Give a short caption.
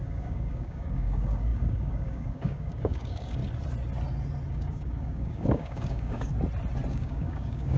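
Engine and drivetrain rumble heard from inside the cabin of an off-road vehicle crawling over a rough dirt trail, with scattered knocks and clicks.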